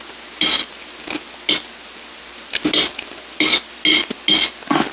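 Metal fork tapping and scraping on a dinner plate while gathering food: about ten short, faint clinks and scrapes, unevenly spaced.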